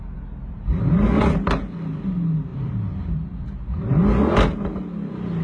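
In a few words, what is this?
car exhaust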